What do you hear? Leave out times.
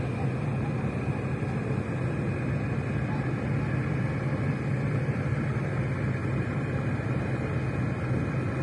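Steady low drone of a ship's diesel engine running, with no change in pitch or level.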